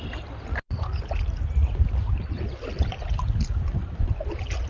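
River water trickling and splashing around a kayak as it is paddled, with scattered small splashes and a steady low rumble underneath. The sound drops out briefly about half a second in.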